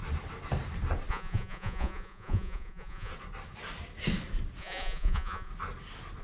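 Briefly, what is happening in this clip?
A dog panting during rough play, breath after breath, with a few dull thumps from the scuffle.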